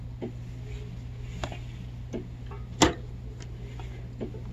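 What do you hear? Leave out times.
Scattered light clicks and knocks as a vinyl LP is handled and set onto the spindle of a 1960 Garrard Model 209 record changer, ending in a quick run of clicks as the overarm is brought down onto the record. A steady low hum sits underneath.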